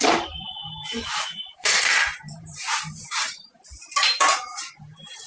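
Metal kitchenware clattering: a wire-mesh strainer and a stainless steel plate knocking against the frying pan and each other in several sharp clinks. The loudest clink comes a little over one and a half seconds in, and the first leaves a short high ring.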